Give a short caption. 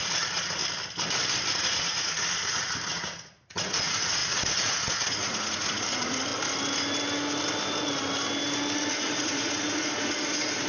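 Sujata Dynamix 900-watt mixer grinder grinding hard dried turmeric pieces in its steel jar.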